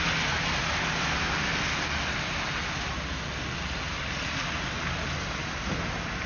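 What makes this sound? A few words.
siren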